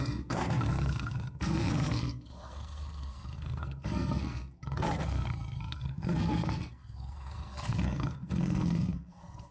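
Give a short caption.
Lion roaring.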